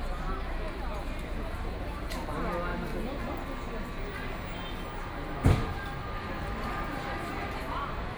Shanghai, China - walking in the Street
walking in the Street, Binaural recording, Zoom H6+ Soundman OKM II